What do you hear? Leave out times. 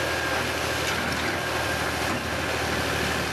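Menck M260 cable dragline's engine running under load as it works the drag bucket.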